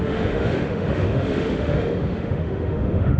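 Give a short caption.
Riding a motorcycle through traffic of scooters and motorbikes.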